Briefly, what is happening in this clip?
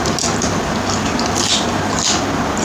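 Close-miked eating sounds: a raw cabbage leaf being torn and food being chewed, with scattered short crackles.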